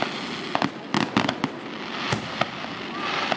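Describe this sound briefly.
Aerial fireworks shells bursting in rapid succession: many sharp bangs close together.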